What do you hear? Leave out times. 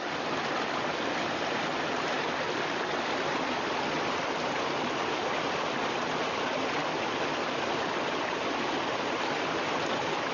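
A creek rushing over rocks.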